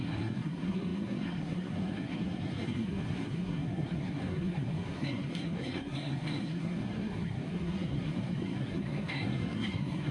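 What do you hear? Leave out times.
Excavator-mounted hydraulic breaker hammering rock in rapid, continuous blows over the heavy machinery's engine rumble, heard from inside a machine's cab.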